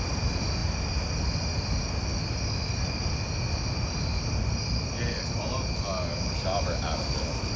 Soundscapes > Urban
crickets and cars
it's serene when it's not game day own sound recorded with iphone 16 pro voice memos app